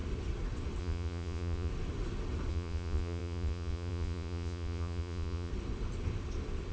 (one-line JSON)
{"title": "Argyll and Bute, UK - Lochan soundscape ...", "date": "2009-04-29 05:30:00", "description": "Dervaig ... lochan soundscape ... bird calls ... mallard ... greylag ... grey heron ... curlew ... redshank ... oystercatcher ... common sandpiper ... also curlew and redshank in cop ... wet and windy ... parabolic to Sony minidisk ...", "latitude": "56.58", "longitude": "-6.19", "altitude": "3", "timezone": "Europe/London"}